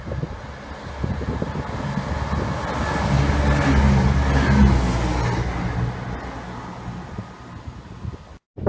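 CrossCountry Class 170 Turbostar diesel multiple unit passing through the station without stopping: its diesel engine note and wheel-on-rail noise swell as it approaches, peak as it goes by about three and a half to four and a half seconds in, then fade. The sound cuts off suddenly just before the end.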